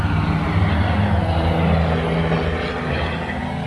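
Engine of a small open utility vehicle running steadily as it drives along, a low drone that eases off over the last second or two.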